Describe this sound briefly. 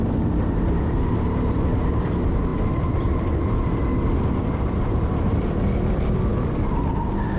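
Go-kart at racing pace heard from onboard. The motor drops in pitch into the corners and climbs again on the straights, with a few short tyre squeals through the corners.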